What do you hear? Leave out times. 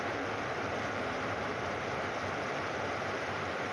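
Heavy downpour: loud, steady rain pouring onto flooded ground and a corrugated metal roof.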